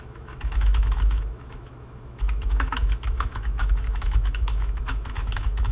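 Typing on a computer keyboard: a short run of keystrokes about a second in, a brief lull, then steady typing.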